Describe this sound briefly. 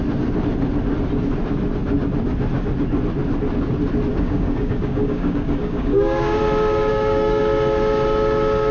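Steady running noise in the cab of a Baldwin K-36 2-8-2 narrow-gauge steam locomotive.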